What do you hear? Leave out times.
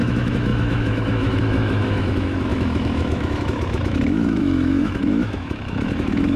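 KTM 250 SX single-cylinder two-stroke dirt bike engine running under riding load.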